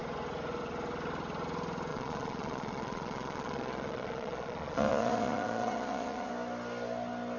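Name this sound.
string trimmer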